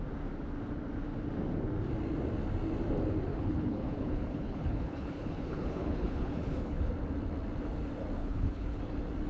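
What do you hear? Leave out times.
Vehicle engine running at a steady low speed with a constant hum, mixed with road and wind noise on the microphone.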